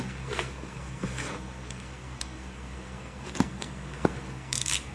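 Packing tape on a cardboard box being slit open with a blade: scattered sharp clicks and short scraping rasps, then a brief hissing rasp near the end as the tape parts and the cardboard flaps are pulled up.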